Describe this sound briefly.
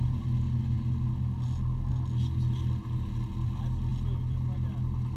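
A sportfishing boat's inboard engines running steadily under way, a loud, even low drone.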